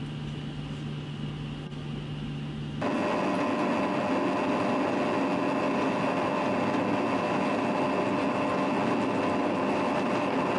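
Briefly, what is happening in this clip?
Metalworking machine tools running in turn.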